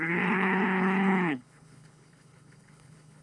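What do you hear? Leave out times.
A person mooing loudly to call cattle.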